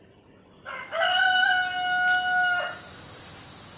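A rooster crowing once: a short opening note, then a long call held at one pitch for almost two seconds, stopping sharply.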